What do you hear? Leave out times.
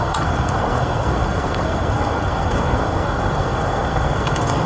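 Steady hiss of rain falling, with a few sharp clicks and knocks as a scrub brush hits the engine parts.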